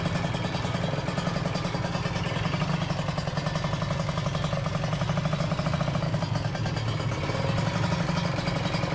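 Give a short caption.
Kawasaki Ninja R two-stroke single-cylinder engine running steadily at a fast idle. Its piston is worn and crusted with carbon and the cylinder is scored, which is the cause of the rough 'ger-ger' noise the mechanics diagnose.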